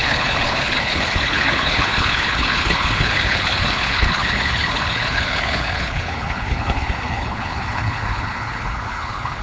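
Model train wheels running on the layout's track, heard from a camera riding in one of the wagons: a steady rumbling noise from wheels and rails, with the vibration carried straight into the camera.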